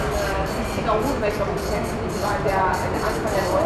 Flughafen Tegel, Berlin Tegel Airport (TXL), Terminal C - dot matrix
a group of airport staff talking at the gate entrance. a needle printer buzzing and spewing out long band of paper.
Berlin, Germany, 3 April, 09:22